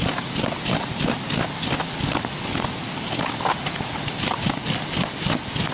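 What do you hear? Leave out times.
Kitchen knife slicing through a lemon and tapping a plastic cutting board with each stroke.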